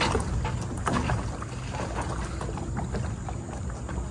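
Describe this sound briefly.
Small lake waves lapping and splashing irregularly against the shore and moored boats, over a steady low wind rumble.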